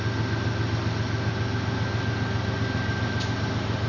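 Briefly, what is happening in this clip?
Aurizon narrow-gauge diesel-electric locomotives passing slowly while hauling acid tank wagons: a steady low engine drone with a thin constant whine above it.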